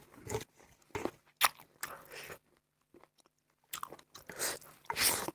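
Close-miked chewing of a mouthful of rice and fatty pork curry eaten by hand, in irregular bursts, with a pause of about a second just after the halfway point before the chewing resumes louder.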